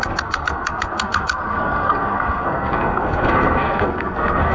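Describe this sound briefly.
Fat-tire e-bike riding along pavement: a steady motor whine over the rumble of the tires.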